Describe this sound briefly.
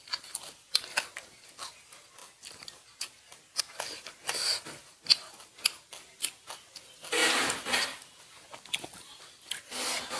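Close-miked eating sounds: chewing, lip smacks and many short, wet mouth clicks, with fingers picking at fish and food on the plate.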